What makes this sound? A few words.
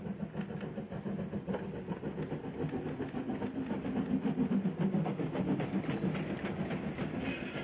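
steam train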